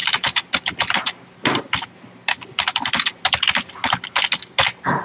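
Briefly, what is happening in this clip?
Typing on a computer keyboard.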